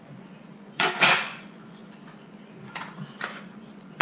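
Plastic housing of a DeWalt FlexVolt battery pack being pried apart by hand: hard plastic clacks and rattles, with a loud pair about a second in, lighter knocks later, and another sharp clack near the end.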